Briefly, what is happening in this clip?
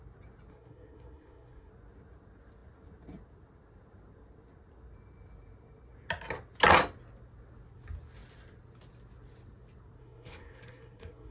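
Metal terrarium tweezers and tools handled and set down on a wooden tabletop.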